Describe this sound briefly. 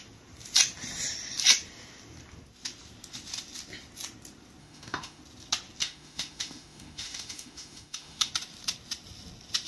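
A kitchen knife slicing through a red onion held in the hand, cutting it into rings: irregular crisp crunches and snaps, some in quick runs.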